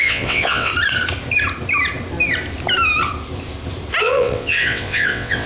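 Young puppies whimpering and yelping in many short, high-pitched cries that bend up and down in pitch, with a louder run of cries about four seconds in.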